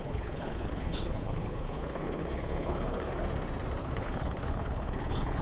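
KTM Duke 390's single-cylinder engine running at steady road speed, heard from the rider's position with wind and road noise over the microphone.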